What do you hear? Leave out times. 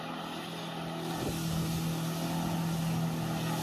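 An off-road 4x4's engine revs up hard as the vehicle ploughs into a mud-filled pond.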